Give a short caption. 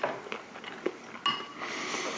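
A person chewing a mouthful of rehydrated Waldorf salad with nuts, quietly.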